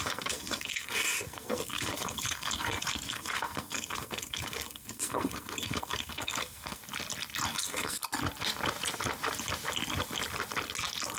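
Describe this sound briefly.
Close-miked chewing of whelk meat, a steady run of wet, squishy mouth clicks and smacks with no pauses.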